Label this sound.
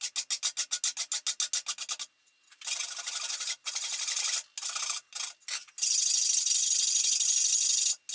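rasp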